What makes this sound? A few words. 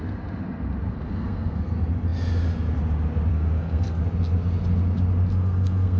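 machine hum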